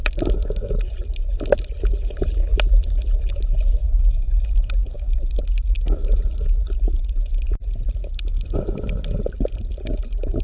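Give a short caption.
Underwater water sound.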